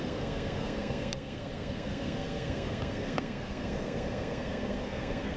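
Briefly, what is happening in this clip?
Loud, steady rush of jet engine and airflow noise from an aircraft in flight during aerial refueling.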